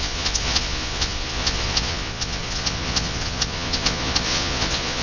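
Aquarium water bubbling: a steady hiss with small, irregular pops and ticks, a few each second.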